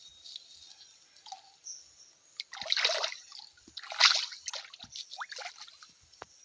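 Fish splashing at the surface of a pond as they take feed, with two loud splashes about three and four seconds in and smaller splashes and drips between.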